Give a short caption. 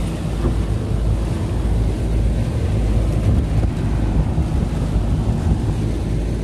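York condensing units running, their condenser fans and compressors giving a steady hum and rush of air.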